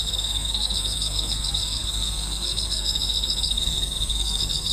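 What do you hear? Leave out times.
Night insects singing in the fields: a steady high trill.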